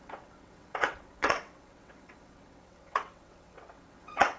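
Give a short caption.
Irregular hard plastic clacks and clicks from a toddler's pop-up toy as its buttons are pressed and the pop-up figures and lids snap, about ten in all, several in quick pairs.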